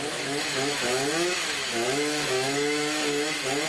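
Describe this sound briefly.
Chainsaw running, its pitch swinging up and down as it is throttled.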